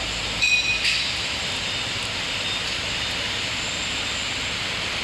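Steady background noise of a factory workshop, with a short high-pitched tone about half a second in.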